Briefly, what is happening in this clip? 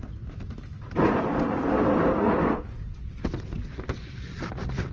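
Vinyl record sleeves and a paper insert being handled and flipped through in a cardboard box, giving scattered light knocks and rustling.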